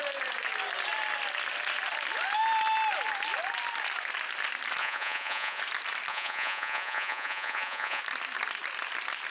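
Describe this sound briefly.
Audience applauding.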